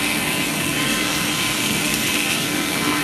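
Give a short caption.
Sawmill log-processing machinery running, a steady machine hum with a constant low tone.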